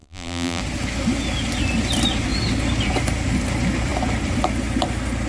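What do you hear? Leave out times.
Outdoor birdsong.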